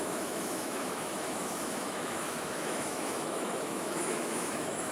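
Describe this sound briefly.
Moscow metro train heard from inside the car as it pulls away from a station.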